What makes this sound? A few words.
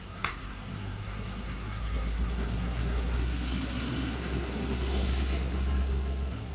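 vehicle engine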